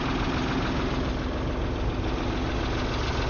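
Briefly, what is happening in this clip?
1970 Ford 3000's 2.9-litre three-cylinder diesel engine idling steadily.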